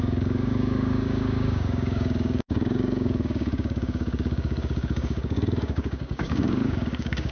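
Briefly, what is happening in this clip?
Yamaha sport quad's engine running under a rider on a dirt trail.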